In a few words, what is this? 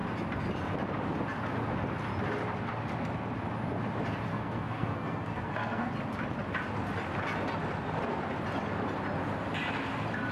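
excavator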